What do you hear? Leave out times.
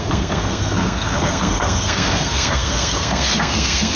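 Two steam locomotives, a C56 and a D51, pulling out slowly close by: a low rumble under hissing steam, with irregular puffs and knocks.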